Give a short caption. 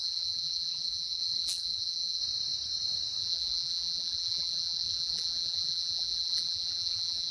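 Steady, high-pitched insect chorus, unbroken throughout, of the kind crickets make, with a few faint ticks scattered through it.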